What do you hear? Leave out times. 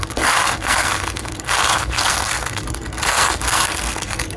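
Mylar foil sealed inside a painted sponge squishy crinkling as the squishy is squeezed and released by hand, again and again at an irregular pace.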